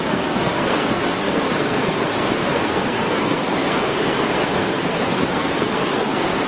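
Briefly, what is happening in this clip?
Jungle river rapids rushing over boulders: a steady, unbroken roar of water.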